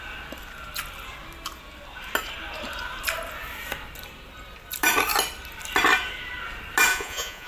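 Spoon and fork clinking and scraping on a plate of rice and chicken, faint at first, then sharper clinks about four and a half, five and a half and six and a half seconds in.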